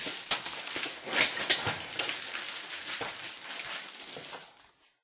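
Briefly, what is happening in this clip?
Handling noise.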